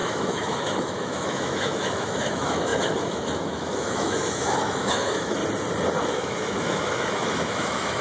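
CSX freight cars, boxcars and steel gondolas, rolling past at close range: a steady noise of steel wheels running on the rails.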